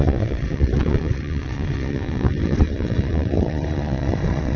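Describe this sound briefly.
Motorcycle engine running under way on a dirt track.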